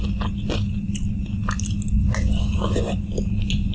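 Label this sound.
chewing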